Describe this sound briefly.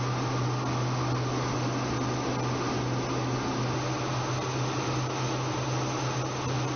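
Steady jet engine noise.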